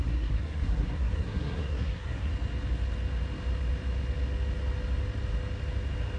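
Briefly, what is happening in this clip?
Diesel engine of a truck-mounted telescopic mobile crane running steadily under load while it hoists a heavy steel girder: a low rumble with a steady higher whine over it.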